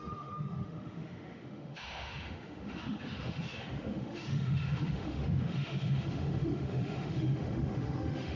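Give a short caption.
Paris Métro line 10 train (MF 67 stock) passing through the station on the opposite track without stopping: wheel and rail rumble with a motor whine in several steady tones.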